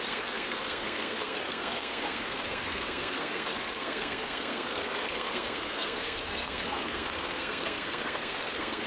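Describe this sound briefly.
Steady rain falling.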